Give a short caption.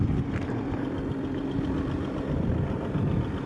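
Audi Q7's 3.0-litre V6 TDI diesel engine idling steadily, heard from outside the car.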